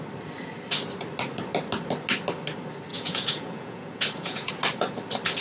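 Cinnamon shaker jar being shaken and tapped over bread: quick taps and rattles, about five a second, in two runs with a short pause between.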